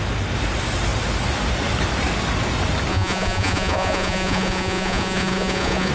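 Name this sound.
traffic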